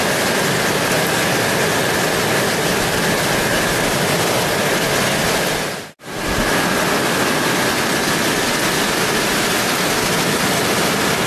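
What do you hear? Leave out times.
Steady rainfall, an even, dense hiss.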